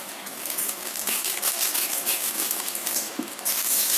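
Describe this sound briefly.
Plastic courier mailer bag crinkling and rustling as it is handled and cut open with scissors, and the bubble-wrapped box inside is pulled out.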